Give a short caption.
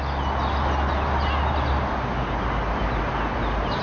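Outdoor town ambience: a steady low rumble under a soft hiss.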